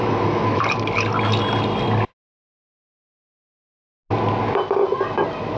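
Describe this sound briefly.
Brewed tea being poured over ice cubes into a glass, filling it, with a few clinks of ice against the glass.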